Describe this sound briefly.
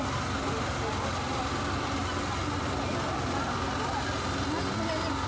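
Street background: a steady low hum from a running vehicle, with indistinct voices of people standing around.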